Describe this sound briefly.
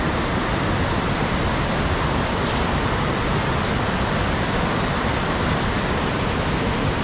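Large waterfall in heavy monsoon flow: a loud, steady rush of falling water that does not change.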